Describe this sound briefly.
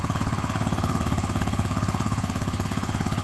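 Yamaha SRX400's single-cylinder four-stroke engine idling steadily with a fast, even thump, run up on fresh oil after an oil change.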